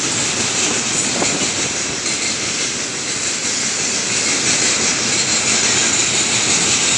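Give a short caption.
Heavy tank-car freight train rolling past: a steady loud rumble of steel wheels on rails, with wheel clacks and a few brief high squeals.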